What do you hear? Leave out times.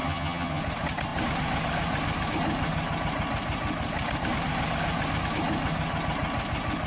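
Small engine of a homemade mini tractor running with a fast, even chugging beat.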